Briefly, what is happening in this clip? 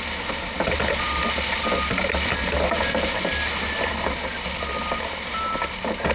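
Flight variometer beeping.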